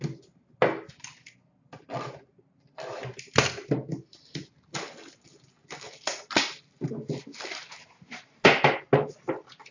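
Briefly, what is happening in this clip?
Plastic shrink-wrap and cardboard packaging of a sealed hockey card box being torn open and crinkled, in short irregular spells of rustling with a couple of sharp knocks.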